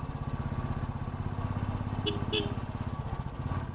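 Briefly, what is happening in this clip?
Royal Enfield Bullet's single-cylinder engine running steadily at low road speed, heard from the saddle.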